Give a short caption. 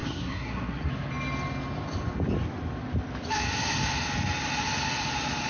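Metra commuter train's bilevel coaches rolling past at close range: a steady rumble with a few sharp wheel knocks over rail joints.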